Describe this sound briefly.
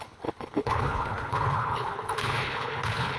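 Volleyballs knocking off forearms and bouncing on a wooden gym floor as players dive forward and slide, each dive a sudden scuffing rush that dies away in the hall's echo.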